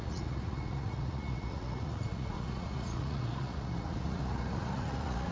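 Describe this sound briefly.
Street traffic: motorcycles and motorcycle tricycles running and passing close by on a narrow road, a steady engine drone.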